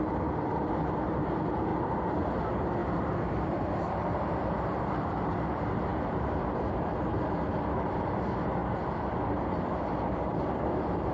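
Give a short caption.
MTR Tsuen Wan line M-train running steadily through a tunnel, heard from on board.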